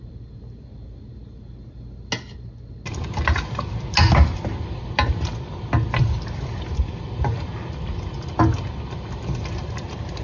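About three seconds of near silence, then a simmering pot of chicken curry with a metal spoon clinking and scraping against the pot in irregular knocks as the chicken pieces are lifted out of the gravy.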